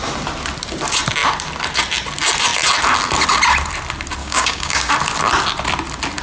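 Plastic cling film stretched over a tray, crinkling and tearing under the fingers as a small hole is opened in it: a run of faint, irregular crackles with one sharper crackle near the end.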